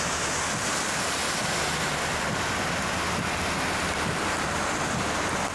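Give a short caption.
Cars driving through deep standing floodwater in heavy rain, tyres throwing up sprays of water over a steady hiss of falling rain.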